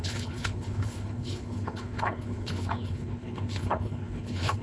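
Tarot cards being shuffled and handled: a string of light, irregular card snaps and slides over a faint steady hum.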